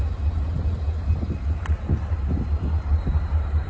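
A low, steady rumble, mostly wind buffeting the microphone, over the faint sound of an MBTA commuter train approaching in the distance.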